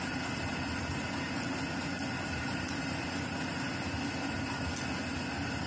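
Steady mechanical hum of a running machine such as a room fan, with a few faint light clicks from the plastic trimmer parts being handled.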